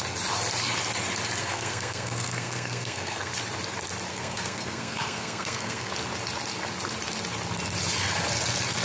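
Hot oil sizzling and crackling in a kadhai as batter-coated bottle gourd slices deep-fry, growing a little louder about eight seconds in as another coated slice goes into the oil.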